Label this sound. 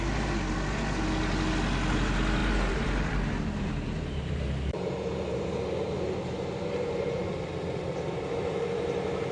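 truck engine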